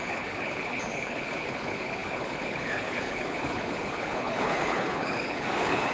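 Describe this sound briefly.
81-765 "Moskva" metro train pulling into the station: a dense rumble that grows louder as it comes in.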